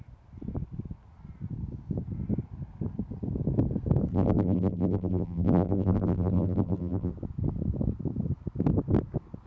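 Gusty wind buffeting the microphone: irregular low rumbling gusts that grow loudest through the middle, with several sharp pops near the end.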